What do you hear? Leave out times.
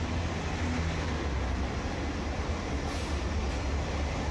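City street traffic: a steady low rumble of vehicles passing along a busy downtown avenue.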